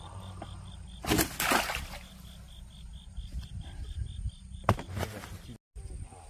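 Water splashing as a hooked fish is brought into a landing net, in two short bursts about a second in and again near five seconds, over a cricket chirping steadily about four times a second.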